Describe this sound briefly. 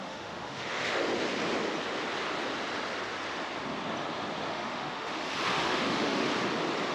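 Small waves breaking and washing up on a sandy shore.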